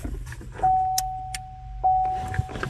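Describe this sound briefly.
A car's warning chime.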